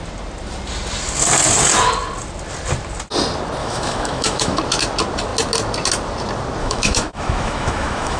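A brief scraping rush about one and a half seconds in, then a run of sharp, irregular metallic clicks and clinks from a shop engine hoist and its chain being worked beside a steel hull.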